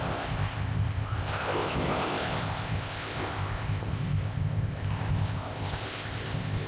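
Wind buffeting the microphone as a low, uneven rumble, over the hiss of small waves washing onto a shingle beach, which swells about one and a half seconds in and again about four and a half seconds in.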